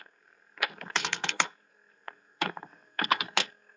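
Computer keyboard typing: a quick run of keystrokes about a second in, a single tap, then a second run from about two and a half seconds.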